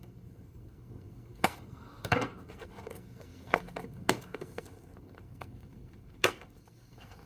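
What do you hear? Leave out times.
A shrink-wrapped trading card box being handled and unwrapped: scattered sharp taps and clicks as the box is turned.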